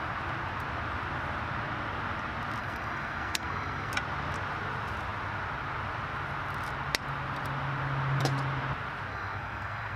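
Red-handled side cutters snipping the zip ties that hold a truck's wheel-speed sensor line: four sharp snips at uneven intervals, over a steady background hiss and hum.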